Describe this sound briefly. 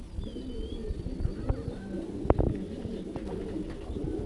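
Domestic pigeons cooing, a low continuous warbling throughout.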